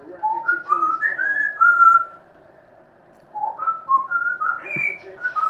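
Pet parrot whistling short notes that step up and down in pitch, in two bursts with a brief pause between them.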